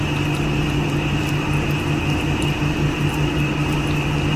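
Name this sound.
cat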